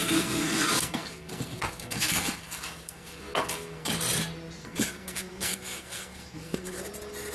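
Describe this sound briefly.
Snap-off utility knife blade slicing and scraping through a pink foam block, in a series of uneven rasping strokes with a few sharp clicks.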